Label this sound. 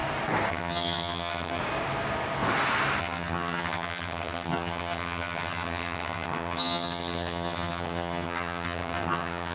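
basketball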